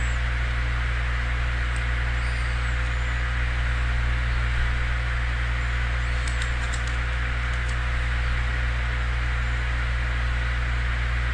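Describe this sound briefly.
Steady low electrical hum with an even background hiss, broken by a few faint short clicks.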